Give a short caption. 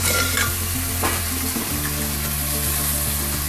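Boiled chana dal and green moong sizzling as they go into hot butter-fried tadka masala in a metal kadai. A metal spatula scrapes and clicks against the pan now and then as the dal is stirred in.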